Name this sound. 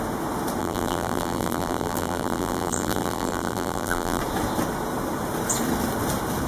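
bird wings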